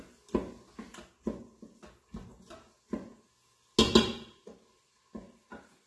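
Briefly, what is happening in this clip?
Wooden spoon stirring chopped onion and celery in the stainless steel inner pot of an Instant Pot on sauté, with irregular scrapes and knocks against the pot.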